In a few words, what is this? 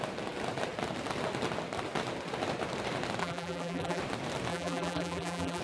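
rain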